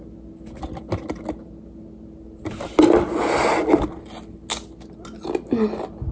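A Pringles potato crisp bitten with a sharp crunch about two and a half seconds in, then chewed with small crunching clicks.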